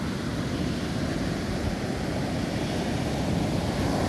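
Wind buffeting the microphone over the wash of surf breaking on a beach: a steady rushing noise that grows a little louder toward the end.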